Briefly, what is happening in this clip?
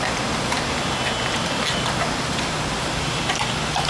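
A Rottweiler chewing a raw mackerel: irregular sharp clicks and crunches of teeth on the fish, a dozen or so spread out.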